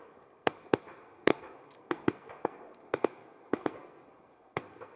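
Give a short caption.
Star mine fireworks.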